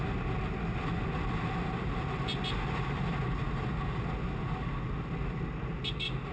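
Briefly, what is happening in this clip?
TVS Apache RTR 180 motorcycle's single-cylinder engine running under steady wind rush on the microphone, with a horn giving short beeps.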